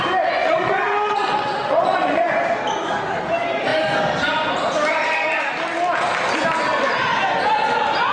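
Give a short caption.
Basketball bouncing on a hard gym floor during a live game, with players and spectators calling out, echoing in a large hall.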